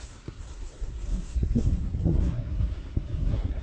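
Footsteps walking through grass and loose soil: a run of soft, irregular thumps that grow louder about a second in.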